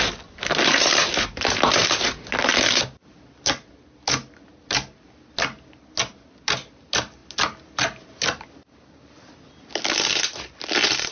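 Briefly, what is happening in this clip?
Hands squeezing and kneading slime.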